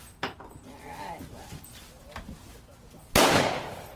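A single shotgun shot a little over three seconds in, loud and sudden with a short ringing tail, preceded by a few faint clicks of the gun being handled.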